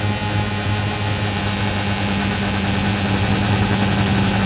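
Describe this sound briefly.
DJI Phantom 2 quadcopter's four motors and propellers humming steadily in flight, picked up by its onboard camera.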